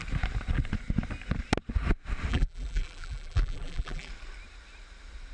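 Water sloshing and splashing against an action camera held at the surface of a swimming pool under a waterfall, with many knocks and low thumps of water on the camera. The sound briefly goes dull about two seconds in, then settles into a softer wash.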